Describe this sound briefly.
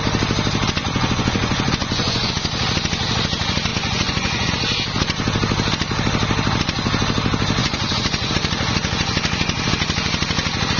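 Homemade engine-driven circular sawmill running steadily, its engine hum under the continuous hiss of the large blade ripping waru (sea hibiscus) wood into planks.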